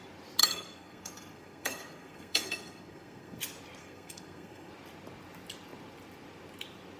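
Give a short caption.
A metal spoon clinking against glass and ceramic dishes while eating. Scattered single clinks.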